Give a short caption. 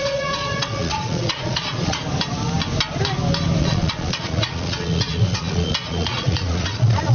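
Slotted metal spatula chopping and scraping an egg mixture on a hot flat griddle, rapid clicks of metal on metal over the sizzle of egg frying in melting butter.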